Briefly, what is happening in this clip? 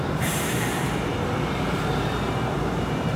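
Steady low background rumble and hum.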